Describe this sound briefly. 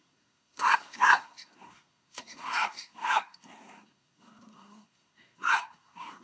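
Small white puppy barking angrily at a push lawn mower, provoked by its pull-start cord being yanked: loud sharp barks in irregular bunches, with quieter drawn-out sounds between them.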